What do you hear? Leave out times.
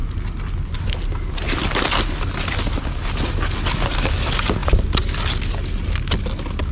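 Dry fallen leaves and twigs rustling and crackling in uneven bursts as a gloved hand rummages through leaf litter to pick mushrooms.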